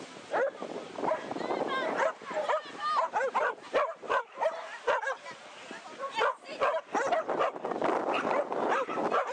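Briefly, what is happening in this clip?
A dog barking and yipping rapidly, almost without pause: the excited barking of a dog running an agility course.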